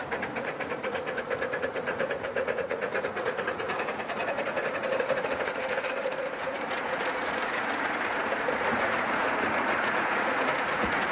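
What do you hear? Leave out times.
Live-steam model locomotive running with its train.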